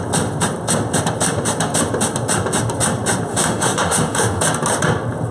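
Potato being pushed back and forth over a plastic V-blade mandoline slicer with a julienne insert, cutting it into shreds: a fast, even run of sharp slicing strokes, about five a second, that stops about five seconds in.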